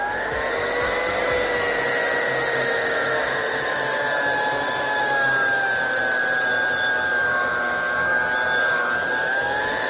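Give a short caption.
Leister electric groover's motor running with a steady high whine as it cuts a groove along a floor-sheet seam.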